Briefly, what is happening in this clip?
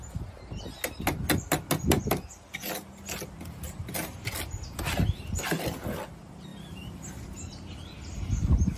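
Work noise from handling a steel wheelbarrow of render mix and a plastic quoin mould.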